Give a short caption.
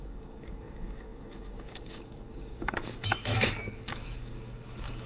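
Small parts being handled on a bench while a battery box is fitted.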